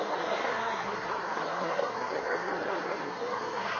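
Echoing indoor swimming-pool hall ambience: a steady wash of noise with faint, distant voices carrying through the reverberant hall.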